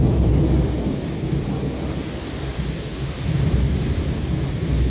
Soundscapes > Nature
STORM-Samsung Galaxy Smartphone, MCU Thunder, Booms, Rumbles, Heavy Rain Nicholas Judy TDC
Thunderstorm with booming and rumble, distant heavy rain.
boom, distant, heavy, Phone-recording, rain, rumble, thunder, thunderstorm